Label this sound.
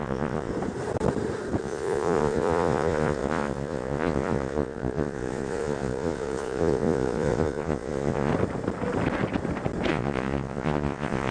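go-kart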